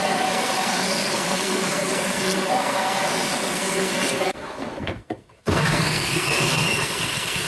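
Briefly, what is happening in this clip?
A jointer running while a board is fed across its cutterhead, a steady machine hum with several held tones.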